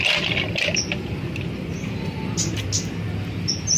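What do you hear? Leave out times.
A small knife clicking and scraping against snail shells as they are cut open, in short runs of rapid clicks with single sharp clicks between them.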